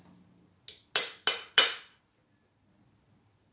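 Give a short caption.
Sharp hammer taps on a workpiece.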